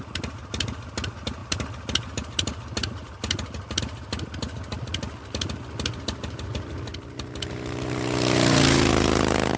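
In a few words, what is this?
motorcycle engine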